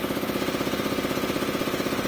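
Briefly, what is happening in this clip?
Ingersoll-Rand Type 30 two-stage, air-cooled piston air compressor running, driven by its 5 hp electric motor: a steady hum with a fast, even pulsing.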